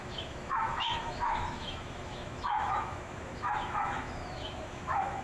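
A dog barking faintly, several short barks in ones and twos over a few seconds, with faint bird chirps in the background.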